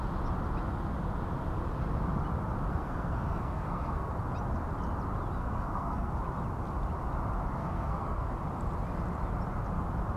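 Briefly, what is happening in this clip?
Flock of greater flamingos gabbling and honking without a break, over a steady low rumble of wind.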